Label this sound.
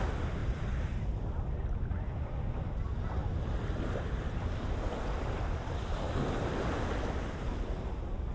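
ocean waves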